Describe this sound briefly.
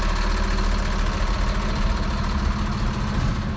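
Mercedes-Benz 1829 tanker truck's diesel engine idling steadily.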